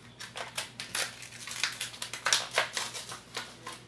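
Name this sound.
foil wrapper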